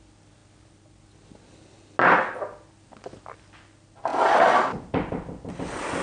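A small ceramic cup set down on a wooden tabletop with a sharp knock about two seconds in, then a few light clicks. After that come two spells of scraping as a cardboard box is slid across the table.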